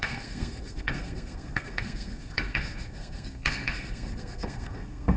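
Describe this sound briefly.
Chalk writing on a chalkboard: a string of irregular sharp taps and short scrapes as the chalk strokes out letters.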